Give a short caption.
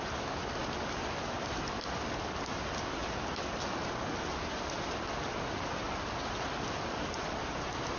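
Steady rain falling, with scattered sharper drop hits standing out.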